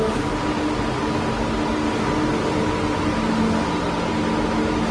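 Makino U6 H.E.A.T. wire EDM running a cut: a steady mechanical hum and hiss, with faint steady tones that fade in and out.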